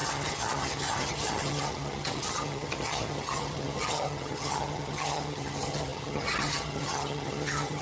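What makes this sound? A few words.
spatula scraping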